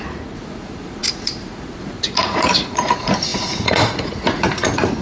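Steel bench vise being worked to clamp a steel wrench: after a quiet start, a quick run of metal clicks and clanks sets in about two seconds in, with a short metallic ring.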